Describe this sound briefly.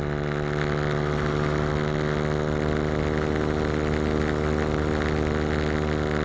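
Engine and propeller of a 3/4-scale (75%) radio-controlled Piper Cub, heard from a camera mounted on the plane in flight, with air rushing past.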